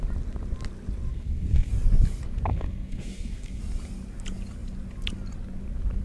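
Wind buffeting the microphone outdoors, an uneven low rumble, with a few faint clicks.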